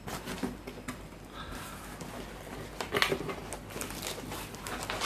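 Cardboard box being handled and its flaps opened, with light scuffs and rustles and a louder scrape about three seconds in.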